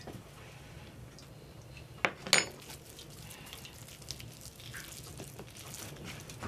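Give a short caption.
Kitchen clatter: scattered short clinks and knocks of dishes and utensils on a wooden table, with quiet gaps between them, over a faint steady low hum.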